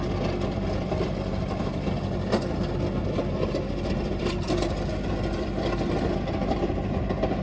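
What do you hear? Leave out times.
Mahindra compact diesel tractor running steadily while it drags a box blade, the blade and its ripper teeth scraping through gravel and dirt with scattered small crunches of stone.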